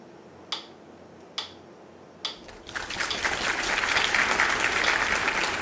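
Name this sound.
applause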